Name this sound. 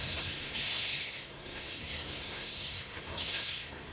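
freight train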